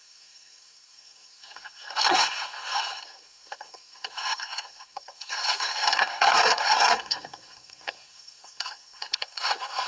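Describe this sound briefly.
Runners' footsteps scuffing and swishing through rough moorland grass as they run past close by, in several irregular clusters of rustling footfalls with short gaps between.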